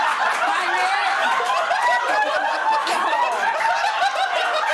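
Several people laughing loudly together, their laughter overlapping without a break.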